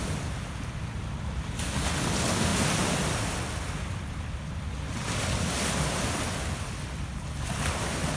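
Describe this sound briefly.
Small Lake Ontario waves breaking and washing over a pebble beach.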